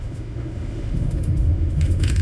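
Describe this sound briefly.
Salt sprinkled by hand from the fingertips onto wet ink on watercolour paper.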